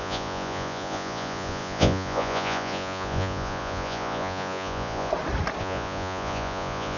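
Steady rush of shallow river water, with scattered knocks and splashes as a large flexible pump hose is handled in the water; the loudest is a single thump about one and a half seconds in.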